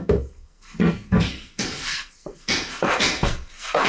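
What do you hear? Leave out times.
A metal blade scraping and knocking while working bread dough on a board and tray.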